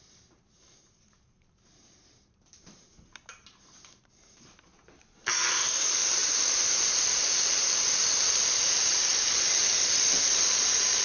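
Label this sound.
circular saw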